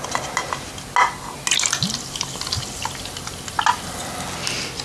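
Soda being poured from a glass bottle into small glasses, with dripping liquid and a few sharp glass clinks, the loudest about a second in and another near four seconds.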